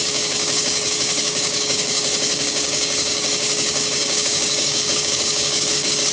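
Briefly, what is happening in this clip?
3-inch scale Garrett DCC traction engine running on compressed air, with rapid, even exhaust beats over a strong steady hiss of air. There is an air leak where the lubricator's oil pipe should connect.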